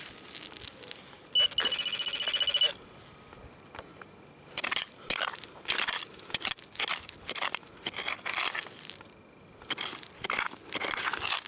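Metal detector giving one steady, high beep for about a second and a half, about a second in. Then its search coil sweeps back and forth through dry grass and thistles in a run of short scraping rustles.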